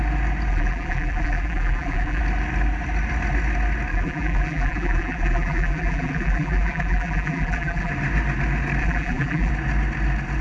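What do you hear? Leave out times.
Kubota 54-inch zero-turn ride-on mower running steadily while mowing a grassy hillside, its engine note holding even with a heavy low rumble underneath.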